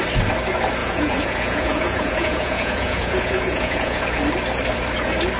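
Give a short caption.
Aquarium aeration running: a steady bubbling and trickle of water over a faint steady hum.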